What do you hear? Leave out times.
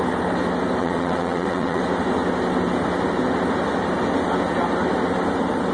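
Drilling rig machinery and engines running with a steady drone, with a faint metal click now and then.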